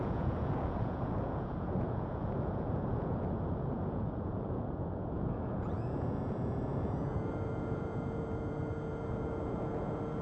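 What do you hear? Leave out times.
Wind rushing over an RC flying wing's onboard camera microphone, with the whine of its Emax 2207 1900kv brushless motor and folding propeller.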